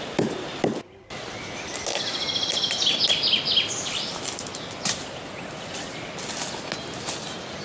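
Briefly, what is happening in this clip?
A hatchet chopping into a tree trunk.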